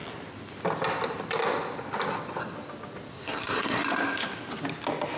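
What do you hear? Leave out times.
Handling sounds at an artist's worktable.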